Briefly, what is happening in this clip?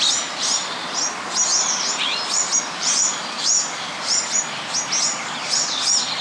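Many birds chirping and calling at once over a steady background hiss, in a dense stream of short, high notes.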